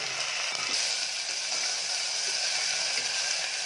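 Chopped tomatoes and fried onions sizzling steadily in hot oil in an aluminium pressure cooker, stirred with a perforated steel skimmer scraping against the pot.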